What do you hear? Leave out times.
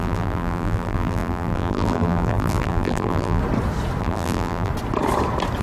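Tennis ball struck by rackets in a serve and short rally.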